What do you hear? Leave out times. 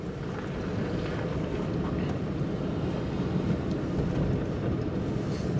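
Steady low rumble of a car driving slowly, engine and tyre noise heard from inside the cabin.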